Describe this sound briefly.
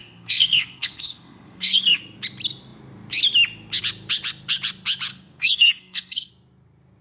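Long-tailed shrike (pentet) singing excitedly in full voice.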